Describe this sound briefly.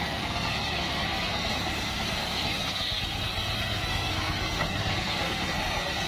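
Homemade bandsaw mill running steadily under load, its band blade sawing lengthwise through a log, with the engine's drone and the cutting noise blended into one even din.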